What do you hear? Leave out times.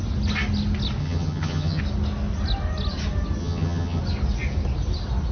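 Outdoor ambience with scattered short bird chirps over a steady low hum and rumble.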